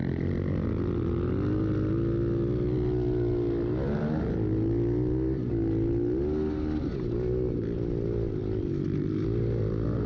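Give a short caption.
Pit bike engine heard from on board, revving up and falling off again and again as the rider works the throttle and gears around a dirt motocross track.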